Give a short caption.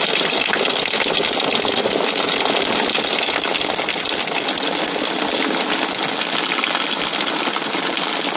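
Soft, steady water sound from a nature-sound background track: a crackling hiss dense with fine patter.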